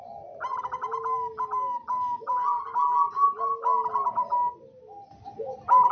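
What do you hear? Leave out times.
Zebra dove (perkutut cemani) cooing: a soft, low drawn-out coo.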